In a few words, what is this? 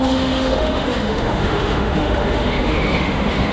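rooster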